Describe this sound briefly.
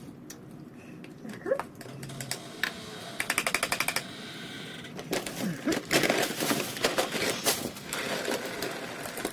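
Hand-held can opener cutting around the lid of a tin of mackerel.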